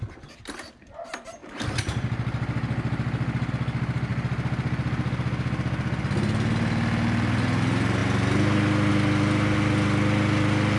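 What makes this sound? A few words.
lawnmower engine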